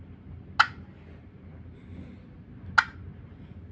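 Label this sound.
touchscreen tapping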